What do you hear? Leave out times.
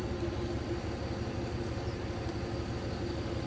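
A steady low hum.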